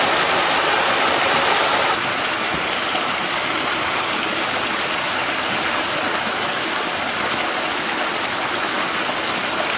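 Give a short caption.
Small forest stream running, water spilling over a low step into a pool with a steady rush.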